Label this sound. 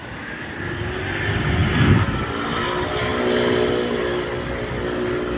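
engine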